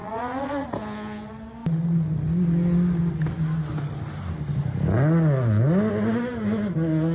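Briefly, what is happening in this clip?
Renault Clio Super 1600 rally cars, high-revving 1.6-litre four-cylinder engines, driven hard through a hairpin one after another. The engine pitch climbs and drops sharply again and again as the drivers lift, brake and change gear.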